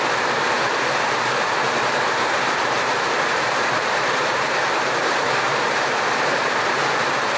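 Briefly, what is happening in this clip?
Steady, loud rush of water, an even hiss that never lets up.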